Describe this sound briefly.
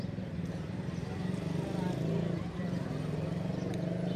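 Several people talking over one another, with a vehicle engine running underneath.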